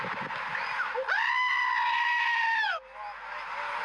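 A goat giving one long, loud, steady call, lasting about a second and a half and starting just over a second in.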